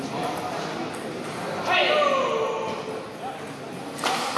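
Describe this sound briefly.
Table tennis ball clicking on paddles and the table in quick rallies, over steady chatter in a large, echoing hall.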